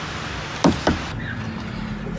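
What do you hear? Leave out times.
A few sharp knocks and clicks over a quiet background hiss.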